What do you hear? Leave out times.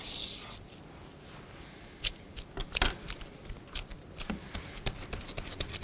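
A knife and metal utensils clinking and knocking against a counter and baking pans as biscuit dough is cut and handled.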